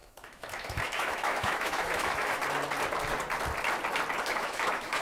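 Audience applauding, building up over the first second and easing off near the end.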